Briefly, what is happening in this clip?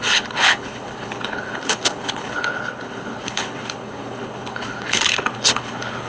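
Scattered small clicks, taps and rustles of fingers working a keyboard ribbon cable into its connector on a Dell Latitude D430 laptop.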